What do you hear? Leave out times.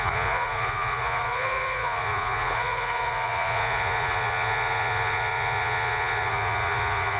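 Engine of a vehicle lapping a race track, its pitch climbing and falling again and again as throttle and brake alternate through the turns, over steady wind and road noise.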